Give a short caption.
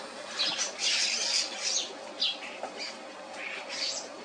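A flock of juvenile starlings squabbling at a bird feeder.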